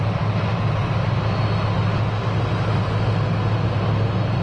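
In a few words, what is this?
jet engine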